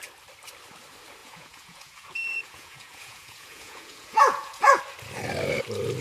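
Hunting hound giving two short yelps, each falling in pitch, about four and a half seconds in, followed by a rough, growing noise near the end.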